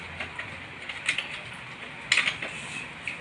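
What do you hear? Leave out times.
Scattered light metal clinks and taps, about half a dozen, from screws and the chrome-tube footrest frame of an office chair being handled during assembly.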